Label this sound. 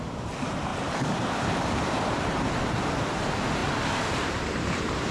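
sea waves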